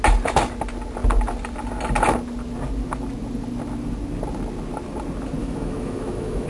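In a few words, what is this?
handling noise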